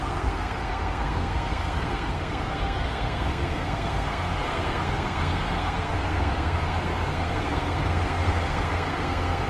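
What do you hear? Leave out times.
Heavy diesel earthmoving machinery running steadily under work, a constant low engine drone with a broad rushing noise over it.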